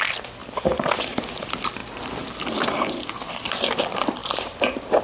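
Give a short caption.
Close-miked biting and chewing of Krispy Kreme doughnuts: a dense run of small mouth clicks and smacks.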